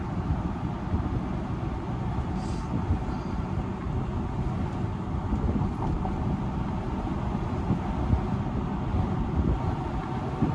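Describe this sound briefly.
Steady road noise of a car driving along, heard from inside the car.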